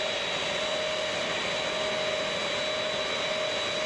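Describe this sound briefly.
Turbofan engines of a Lockheed C-5 Galaxy running at taxi power: a steady jet whine with a high, thin tone over a continuous rushing roar.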